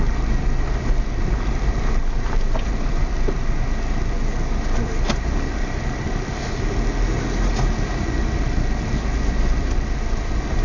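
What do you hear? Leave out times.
Suzuki Carry kei truck's engine running at low speed and settling to an idle, heard from inside the cab with the windows open. Steady low rumble with road and cabin noise and a few brief clicks.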